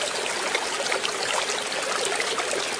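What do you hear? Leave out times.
Shallow stream flowing over rocks: a steady babbling rush of water with small splashes scattered through it.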